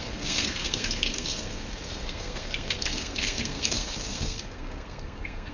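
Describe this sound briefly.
Kitchen tap running into a stainless steel sink while a glass plate is washed and rinsed under it, the water splashing unevenly.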